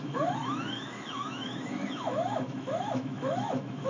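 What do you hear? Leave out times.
Drive motor of the Multicam MT22 CNC router's z-axis whining as the cutting head moves up and down. It starts with a few long rising sweeps.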